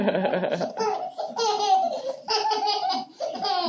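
A 13-month-old baby laughing hard in repeated bursts, a quick run of short pulses first and then separate high-pitched peals.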